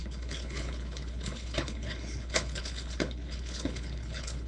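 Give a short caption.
Paintbrush dabbing and scraping on a small canvas propped on an easel: scattered soft taps and scratches, with a few louder clicks, over a steady low hum.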